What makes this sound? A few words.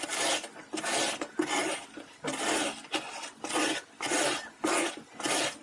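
kinetic sand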